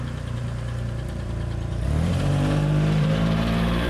Berlin: Vermessungspunkt Maybachufer / Bürknerstraße - Klangvermessung Kreuzkölln ::: 19.04.2011 ::: 01:31